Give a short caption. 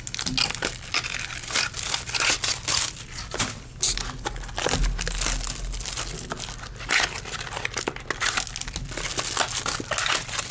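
Foil trading-card packs and card boxes being torn open by hand, wrappers crinkling and crackling irregularly, with a few sharp knocks as boxes and packs are set down on the table.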